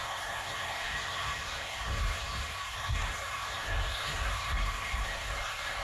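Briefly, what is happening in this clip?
Electric hair clipper buzzing steadily as it cuts a boy's hair, with scattered low bumps from handling.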